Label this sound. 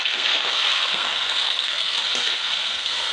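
frying food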